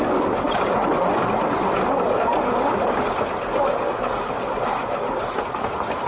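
12¼-inch gauge steam locomotive running with its train, heard from the footplate: a steady, loud mix of exhaust, running gear and wheels on rail, with wavering tones rising and falling through it.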